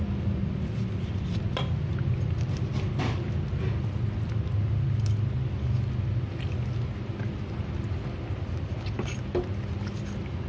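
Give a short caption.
A wide kitchen knife scraping and slicing raw chicken meat off the thigh bone on a wooden cutting board, with soft scratchy patter and a few sharp knocks of the blade. A steady low hum runs underneath.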